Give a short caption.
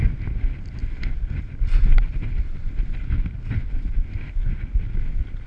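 Skis cutting through fresh powder: a continuous hiss of snow with irregular knocks and thumps through the turns, over wind rumbling on the microphone.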